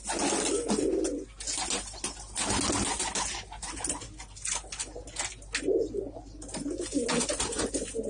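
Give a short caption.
Domestic pigeons cooing repeatedly, with several loud bursts of flapping and rustling.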